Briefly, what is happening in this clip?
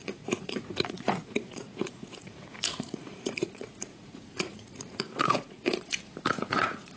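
A person biting off and chewing hard, dry grey-white chunks.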